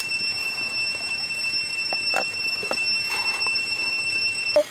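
A steady high-pitched whine with overtones under a few faint taps of cut fruit pieces being moved about on a stone slab; near the end the whine cuts off suddenly with one sharp knock.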